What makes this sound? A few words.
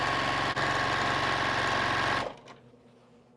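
sewing machine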